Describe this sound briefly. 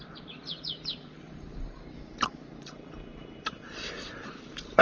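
Small birds chirping outdoors.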